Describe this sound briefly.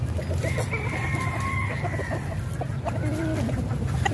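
Gamefowl roosters crowing.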